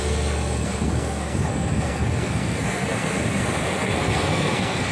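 Wind buffeting the microphone over surf breaking on the beach, with a steady low rumble.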